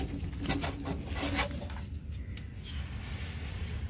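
Hands rubbing and scraping as a fuel line is worked into a plastic retaining clip on the transmission brace, with a few short clicks in the first two seconds, then quieter handling.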